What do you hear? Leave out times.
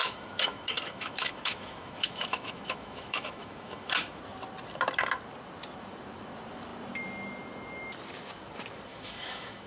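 Hand tools, an open-end wrench and a screwdriver, clinking against metal parts at the centre of a BMW K75's clutch housing.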